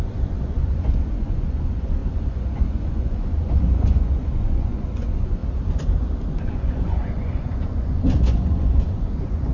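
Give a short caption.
Steady low rumble of a moving road vehicle heard from inside.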